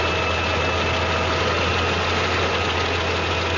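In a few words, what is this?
wood chipper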